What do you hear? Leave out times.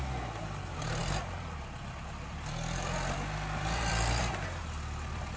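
Kubota L4704 tractor's diesel engine working under load, its speed rising and falling again and again as the front blade pushes into brush and soil, with scattered cracks and scrapes throughout.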